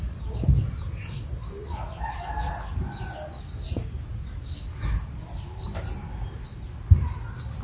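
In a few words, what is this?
bird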